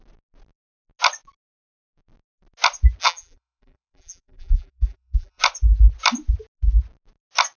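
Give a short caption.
Computer mouse clicking, about ten sharp clicks at irregular intervals, several in quick pairs.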